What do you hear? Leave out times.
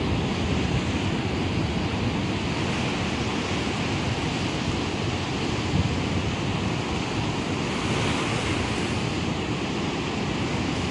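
Sea surf breaking on a rocky beach: a steady wash of waves that swells louder a few times as bigger waves break.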